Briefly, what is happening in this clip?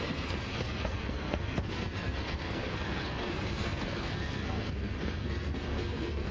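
Cars of a long mixed freight train rolling past: the steady rumble and clatter of steel wheels on the rails.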